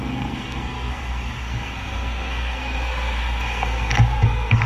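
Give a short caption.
Road traffic passing through an intersection.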